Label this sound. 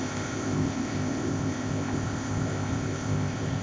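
excavator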